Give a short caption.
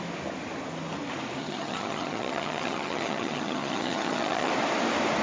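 Small waves breaking on the beach in a steady wash of surf, with wind buffeting the microphone.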